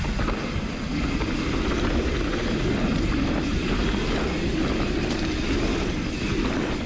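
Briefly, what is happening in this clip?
Mountain bike riding fast down a dirt trail: a loud, steady rush of wind on the microphone mixed with the tyres and the bike rattling over the ground.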